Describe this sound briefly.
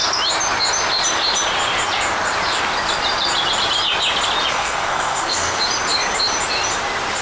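Songbirds chirping and trilling in short phrases throughout, over a faint steady background hiss.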